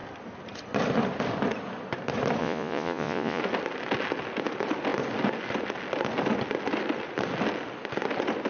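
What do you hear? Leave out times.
Aerial firework shells bursting one after another, with dense crackling between the bangs.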